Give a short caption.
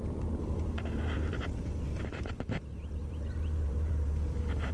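A steady low rumble.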